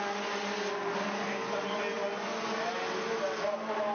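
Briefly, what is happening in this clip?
Junior sedan race cars racing on a dirt speedway, several small engines revving and easing off in wavering pitch as the pack goes through a turn.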